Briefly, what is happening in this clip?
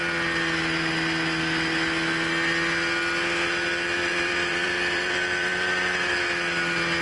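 Ultralight trike's engine running steadily in flight.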